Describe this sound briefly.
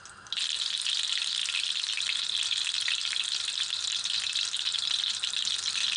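Butter sizzling and crackling in a small enamel saucepan as it browns into brown butter.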